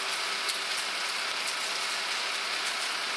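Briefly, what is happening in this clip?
Steady mechanical whirring and engine hum from a tilt-tray lorry hauling a forklift up its sloped bed, under a hiss of rain. The hum's pitch steps up and down now and then.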